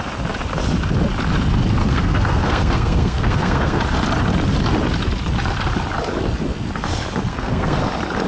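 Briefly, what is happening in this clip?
Mountain bike ridden along a rough dirt trail: tyres rolling over dirt and stones with the frame and parts rattling at each bump, under steady wind rush on the camera microphone.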